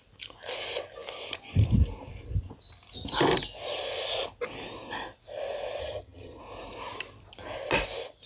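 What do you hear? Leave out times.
Close-miked chewing with crisp crunches, as a puffed, fried pani puri shell is bitten and eaten, in irregular bursts and clicks.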